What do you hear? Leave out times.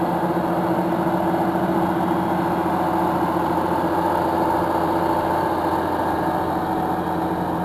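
John Deere 7930 tractor's six-cylinder diesel engine running steadily at close range as the tractor drives over chopped grass silage, packing it down.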